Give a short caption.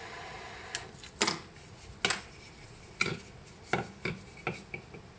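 Small hard objects being handled and set down on a wooden workbench.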